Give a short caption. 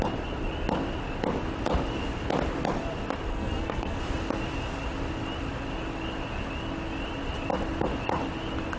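A 500g consumer fireworks cake (Cutting Edge 'Above and Beyond') firing in a slow sequence.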